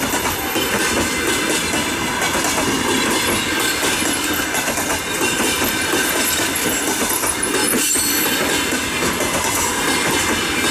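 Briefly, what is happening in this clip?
Passenger coaches of a locomotive-hauled train rolling past close by: a steady rumble and hiss with wheels clicking over the rail joints.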